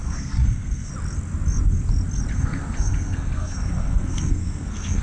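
Crickets chirping: short, high chirps repeating steadily several times a second, over a low rumble.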